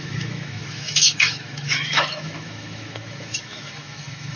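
Small hard parts clicking and clinking under a hand at the corona assembly mounting inside a Xerox 5855 photocopier: a quick cluster of sharp clicks between about one and two seconds in, the loudest near the middle of it, then one faint click later.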